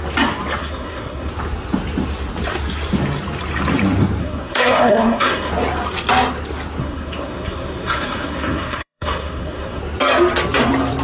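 Water being poured and splashing into a large cooking pot.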